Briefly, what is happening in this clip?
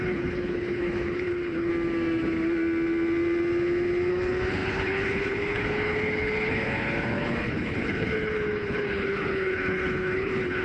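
Sport motorcycle engine running hard at track speed, heard onboard with heavy wind rush. The engine pitch rises and falls gently with the throttle.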